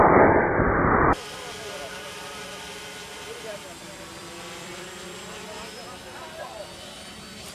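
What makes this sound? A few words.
drone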